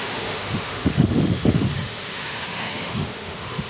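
Road traffic passing close by: a steady wash of engine and tyre noise from vehicles going by, with irregular low rumbles between about one and two seconds in.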